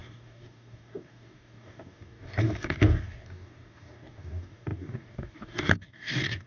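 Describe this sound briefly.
A shortbill spearfish being gaffed beside a plastic kayak and hauled aboard: loud, irregular splashes and knocks.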